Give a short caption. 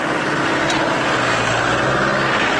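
Land Rover Discovery 300Tdi four-cylinder turbodiesel driving on a gravel track.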